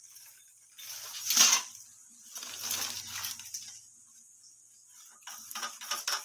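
Handling noise: a porcelain toilet bowl scraped and shifted on woven cement sacks, with rustling in uneven bursts, then a quick run of sharp clicks near the end.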